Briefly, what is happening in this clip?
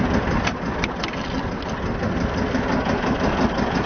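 1964 Deutz D15 tractor's single-cylinder air-cooled diesel running steadily while pulling a plough, with a fast, even firing beat.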